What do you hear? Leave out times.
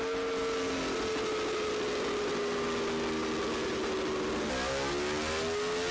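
Yamaha R1M's crossplane inline-four engine running on a rear-wheel dyno during fuel mapping, revving up in long sweeps that level off and hold a steady speed before climbing again.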